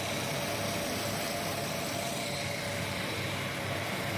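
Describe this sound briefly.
Maize puff snack production line machinery running: a loud, steady mechanical drone with a constant whine.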